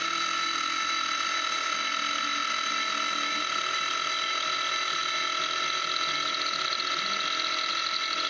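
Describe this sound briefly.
Benchtop milling machine running.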